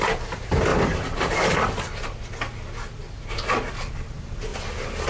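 Scattered light clicks, knocks and rustling of small hardware being handled, as boxes of staples are sorted through to find the right size.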